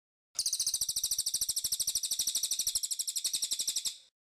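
Crested jayshrike (cililin) giving one long, dry rattling call, a rapid run of about a dozen high, harsh pulses a second, lasting about three and a half seconds.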